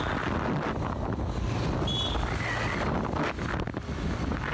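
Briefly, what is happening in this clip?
Wind buffeting the microphone over engine and traffic noise while moving along a street.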